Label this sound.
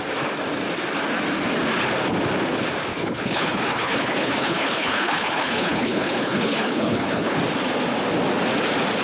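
jet engine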